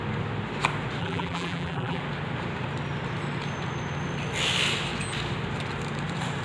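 Cardboard box and plastic wrap being handled as a boxed phone screen is slid out: a sharp tap about half a second in and a brief rustle a little after the middle, over a steady background hum and hiss.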